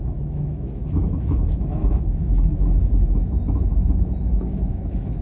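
Steady low rumble of a city transit vehicle on the move, heard from inside the cabin, a little louder in the middle.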